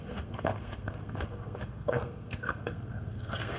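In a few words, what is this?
eating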